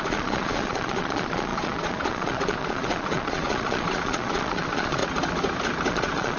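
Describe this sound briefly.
Old crawler bulldozer's diesel engine running steadily with a rapid clatter.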